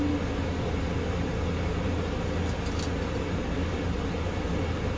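Steady low mechanical hum of room machinery, with a couple of faint clicks near the start and about three seconds in.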